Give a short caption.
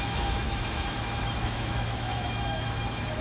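New York City subway train moving along the elevated Astoria line track beside the platform: a steady rumble of wheels on the elevated structure.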